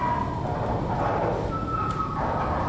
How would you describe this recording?
The sound of the closing gate at Ministry for State Security (Stasi) prison Hohen Schoenhausen, Berlin. Prisoners were transported in a van disguised as a food transporter. The van drove into a hall. The prisoners would not be taken out of the van until the gate was closed, to avoid the opportunity for them to make any observation that would give them an idea ybout the location. Today former prisoners give guided tours in the prison.